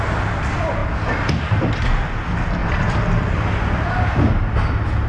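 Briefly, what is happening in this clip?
Ice hockey rink noise during play: a steady low hum under crowd and player voices.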